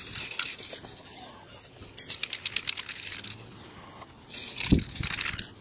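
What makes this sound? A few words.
spray paint can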